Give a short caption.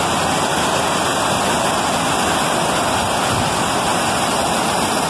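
Steady rushing of a rocky waterfall and cascade, white water pouring over and between boulders.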